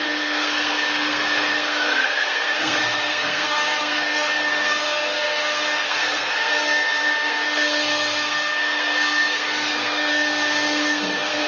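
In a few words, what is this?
router spindle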